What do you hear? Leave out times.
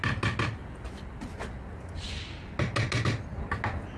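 Trowel and bricklayer's hammer tapping and scraping on hollow terracotta bricks as they are set in mortar: a run of sharp clicks and knocks in small clusters.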